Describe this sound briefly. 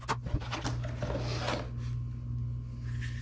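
Handling noise as a crossbow's stock is lifted out of its cardboard box.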